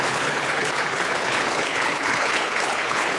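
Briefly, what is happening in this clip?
Audience applauding, a steady, sustained ovation.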